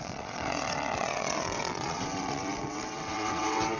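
DLE-55 single-cylinder two-stroke gas engine and propeller of a 27% Yak-54 RC plane in flight, an engine still being broken in. Its drone dips in pitch about a second in, then rises and holds steady.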